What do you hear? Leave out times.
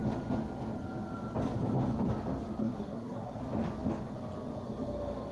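Inside a running Bombardier Incentro tram: a steady rumble of the wheels on the rails.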